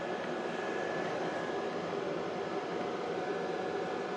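Cooling fans of rack-mounted home servers and a GPU mining rig running: a loud, steady whoosh with a thin, steady whine on top.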